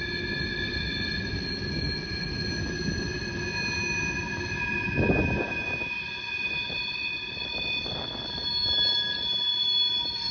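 Freight train's covered hopper cars rolling past on a curve, with a low steady rumble and high, steady squealing from the wheels on the curve. The rumble swells about five seconds in as the last car passes close, then drops back as the train moves away, while the squeal carries on.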